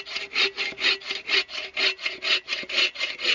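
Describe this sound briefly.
Bow saw cutting through a mossy log with fast, even push-pull strokes.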